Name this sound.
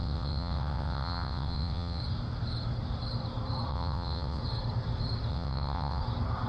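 cricket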